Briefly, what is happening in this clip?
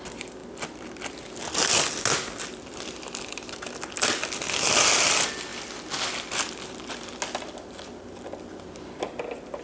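Clear plastic wrapping crinkling and rustling as it is handled and pulled off a new cylinder-head gasket, in bouts with pauses between, mixed with a few sharp clicks and taps.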